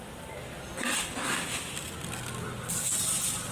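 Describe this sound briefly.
Scattered light knocks and clicks over a faint low hum.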